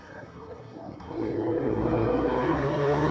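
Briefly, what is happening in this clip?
Single-cylinder sport motorcycle with an aftermarket exhaust.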